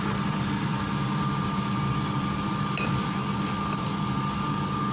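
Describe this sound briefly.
Steady machine hum with a thin high whine running throughout.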